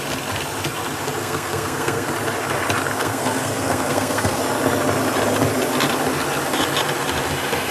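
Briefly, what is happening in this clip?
Märklin H0 E41 electric locomotive model pulling passenger coaches around Märklin K-Track, a steady rolling rumble and motor hum with a few faint clicks.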